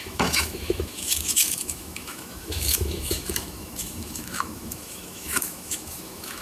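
Thin apple slices being picked off a wooden cutting board and laid into a ceramic bowl of sugar water: faint, scattered light clicks and taps, about one every second.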